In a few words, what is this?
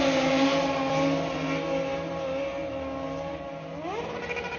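motorcycle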